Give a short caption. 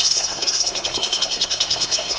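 Songbirds singing without a break: high, rapid chirps and whistled phrases, overlapping.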